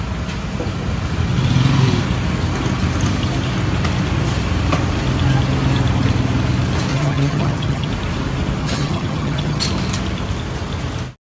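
A motor vehicle engine idling nearby, a steady low hum that swells a little twice, with a few sharp clicks near the end; the sound cuts off abruptly about eleven seconds in.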